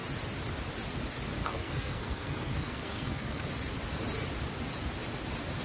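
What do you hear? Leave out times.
Double-edge safety razor (Dublin Shaving Co. razor with a Treet platinum blade) cutting lathered stubble on the upper lip and chin.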